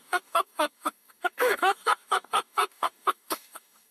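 A person's voice in quick, short syllables, several a second, with hardly a pause.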